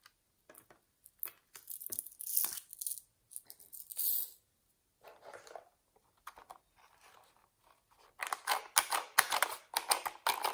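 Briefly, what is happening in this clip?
Hands handling hard plastic toys and a small plastic cup: scattered clicks, knocks and rustles.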